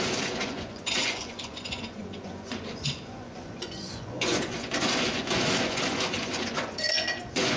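Ice cubes dropped into glassware, clattering and clinking in several irregular bursts, with a short bright clink of glass ringing near the end.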